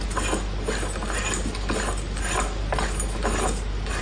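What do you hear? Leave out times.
Metal clicks and light scraping as a terminal connector is fitted and threaded by hand onto the copper stud of a transformer LV bushing.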